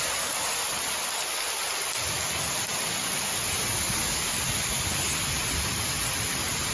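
Heavy rain falling, a steady even hiss, with runoff pouring off the highway bridge deck overhead. About one and a half seconds in, a low rumble joins and the sound grows a little louder.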